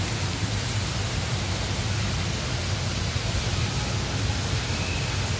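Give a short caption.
An indoor artificial waterfall streaming down a tall rock wall: a steady, even noise of falling water.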